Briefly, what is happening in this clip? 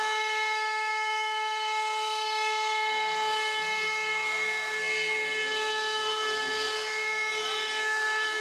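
E57 electromechanical siren sounding the fire-alarm signal during a test. It first winds down.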